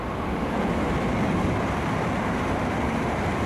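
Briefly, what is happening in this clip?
N700-series Tokaido Shinkansen trains running through a station at speed.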